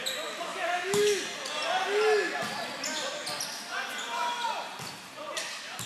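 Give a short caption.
Volleyball rally in a large, reverberant gym: the ball is struck again and again with sharp smacks, while players and spectators shout and call out in short bursts.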